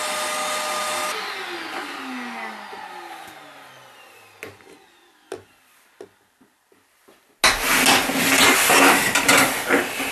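Benchtop drill press motor running steadily, then switched off about a second in and spinning down, its whine falling in pitch and fading over a few seconds, followed by a few light clicks. About three-quarters of the way through, louder irregular knocking, clatter and rubbing begins as a plastic circle template is handled on a wooden workbench.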